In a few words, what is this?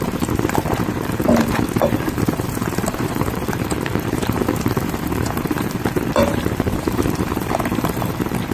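boiling syrup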